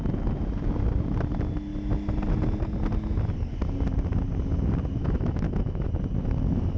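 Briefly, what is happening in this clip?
Wind buffeting the microphone over a Triumph Tiger 800 XCx's three-cylinder engine running at road speed. The engine note drifts slowly higher and shifts a few times, with the throttle eased and opened through the bends.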